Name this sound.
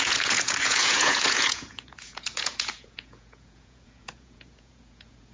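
plastic packaging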